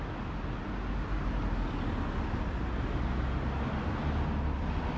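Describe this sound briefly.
Street ambience along a town road.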